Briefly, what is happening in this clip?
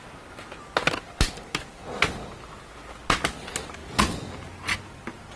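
Bottom cover of a Gigabyte Aero 15 laptop being pried off by hand with a pry tool.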